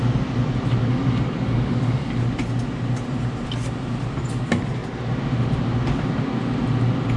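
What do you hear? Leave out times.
A steady low electrical hum, with scattered clicks and knocks of hand tools against the metal auger shaft and housing of an ice machine.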